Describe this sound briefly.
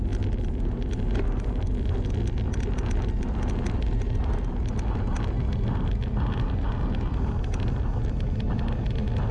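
Wind buffeting the microphone of a camera on a road bike riding at about 30 km/h, mixed with tyre and road noise: a loud steady rumble with many small crackles.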